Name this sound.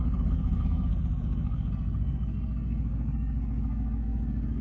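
car engine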